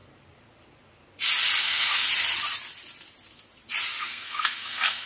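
Hot oily tempering pan sizzling as buttermilk meets it, in two loud hissing bursts: one begins about a second in and fades, the second starts suddenly about three and a half seconds in.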